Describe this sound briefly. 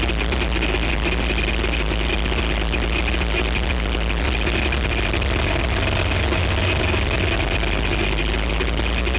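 Micro sprint car's 600cc motorcycle engine running at low revs while rolling slowly, heard from on board.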